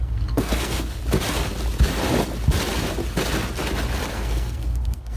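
A hand rummaging through a box of foam packing peanuts: dense, crackly rustling with a few sharper knocks, starting about half a second in and easing off near the end.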